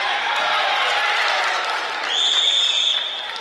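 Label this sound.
referee whistle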